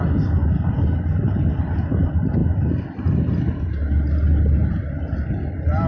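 Road and engine noise heard from inside a moving car's cabin: a steady low rumble.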